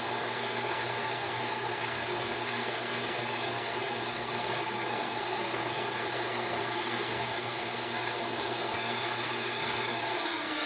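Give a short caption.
CNC lathe spindle running while a carbide tool turns an aluminium bar, a steady whine of several tones over a hiss.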